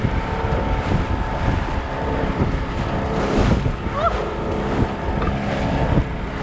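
Small outboard motor on an inflatable dinghy running steadily under way, with water rushing past the hull and wind buffeting the microphone.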